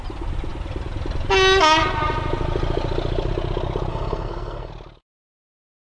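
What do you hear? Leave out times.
BR Class 25 diesel locomotive D7612 idling, its Sulzer six-cylinder engine a steady low rumble.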